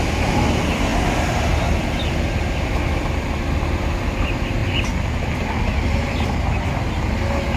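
Truck diesel engine running at a steady low idle-like hum while a small Isuzu garbage compactor truck is driven slowly up onto a tilted flatbed.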